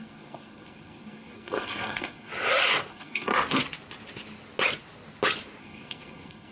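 A deck of playing cards handled on a hard surface: a couple of brushing rustles of cards sliding, then a few sharp snaps and taps as the cards are squared.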